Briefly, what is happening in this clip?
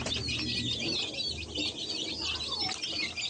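A brood of young chicks peeping continuously, many short high chirps overlapping in a dense chorus.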